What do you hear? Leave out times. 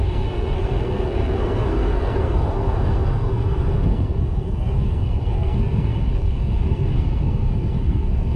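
Wind buffeting the microphone of a bike-mounted camera as a gravel road bike rolls along asphalt, with a steady hum from the tyres on the road surface.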